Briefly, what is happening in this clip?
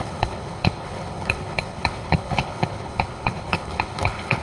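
Small hatchet taking quick, short chops at a piece of wood held upright on a chopping block, shaping a splitting wedge.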